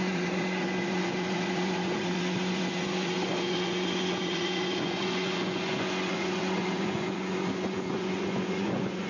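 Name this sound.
motorboat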